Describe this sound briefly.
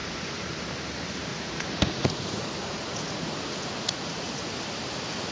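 Steady outdoor hiss with a few sharp clicks.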